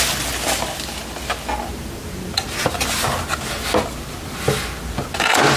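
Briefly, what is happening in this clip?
Packaging being handled and unpacked: crinkling and rustling of plastic and bubble wrap, with irregular clicks and taps of the plastic display box and cardboard.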